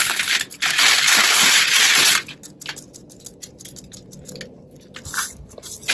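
Aluminium foil crinkling and rustling as crushed red pepper flakes are shaken from a small cup onto a catfish lying on the foil. The rustling comes in bursts for the first two and a half seconds, with two short rustles near the end.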